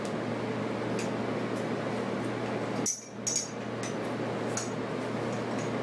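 A few sharp metallic clinks of tools and parts handled on a workbench over steady background noise. The loudest clink comes about three seconds in, with two lighter ones soon after.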